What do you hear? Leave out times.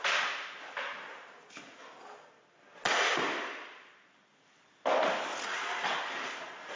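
Hockey pucks striking a goaltender's pads and the boards: sharp cracks that ring on in a hard-walled, echoing practice rink.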